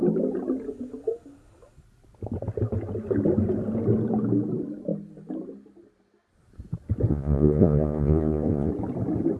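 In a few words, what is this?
bubbling water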